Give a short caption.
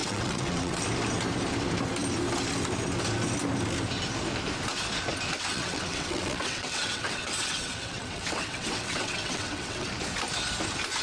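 A train passing close by on the track.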